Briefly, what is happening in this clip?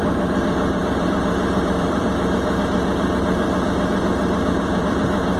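Heavy diesel engine of earthmoving equipment running steadily at a constant pitch, with no revving.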